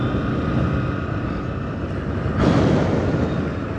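Steady drone of a vehicle riding along a road, with road and wind noise. A louder rush of noise rises and falls about two and a half seconds in, lasting under a second.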